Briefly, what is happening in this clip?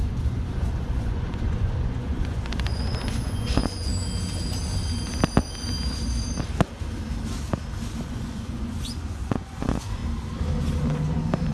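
City bus driving, heard from inside the passenger cabin: a steady engine and road rumble.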